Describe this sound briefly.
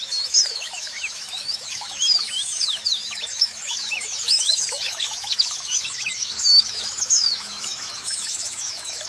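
A crowd of white-eyes (pleci) kept together chirping and twittering densely and without pause, with many short high-pitched notes overlapping, over the sound of trickling water.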